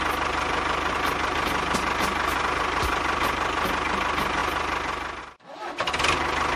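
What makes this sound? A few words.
tractor engine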